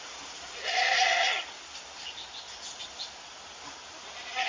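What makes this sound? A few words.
goat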